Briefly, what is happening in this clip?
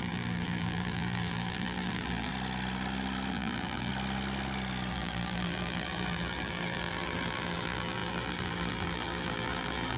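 A vintage tractor engine runs hard at steady speed as it drags a weight-transfer pulling sled, its pitch wavering slightly under the load.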